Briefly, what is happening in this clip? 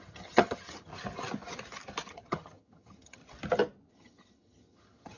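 Rustling and crinkling of packaging being handled and unpacked.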